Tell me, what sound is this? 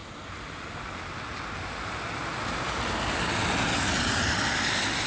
Sound effects > Vehicles
car rain 02
rain, engine, vehicle, car